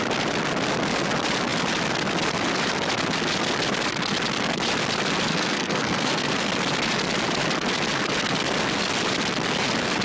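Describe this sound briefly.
Bass boat with a Mercury outboard running fast on plane, wind buffeting the phone's microphone.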